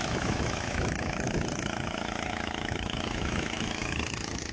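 An engine running steadily, with a low rumble under it.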